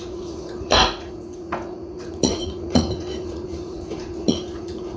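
An eating utensil clicking and clinking against a bowl of pancit noodles: about six separate knocks, the loudest about a second in, over a faint steady hum.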